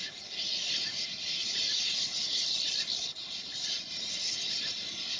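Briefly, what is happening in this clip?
Many sand martins at their burrow colony, twittering and chattering together as a faint, continuous high-pitched din that swells and fades.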